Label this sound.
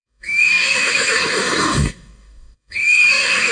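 horse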